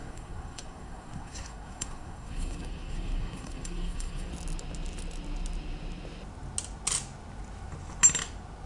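Small metallic clicks and rattles of a pocket watch mainspring being drawn out of its brass barrel by hand, the steel spring uncoiling, and small parts tapping on the mat, with two sharper clicks late on.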